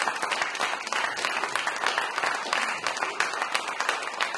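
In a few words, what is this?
audience applause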